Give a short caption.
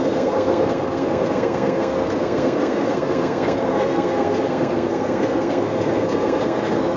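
Lxd2 narrow-gauge diesel-hydraulic locomotive running steadily under way, its engine droning evenly, with the wheels running on the rails.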